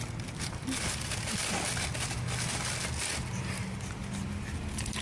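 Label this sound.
play tunnel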